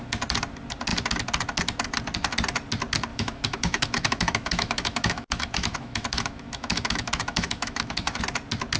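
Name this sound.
clicking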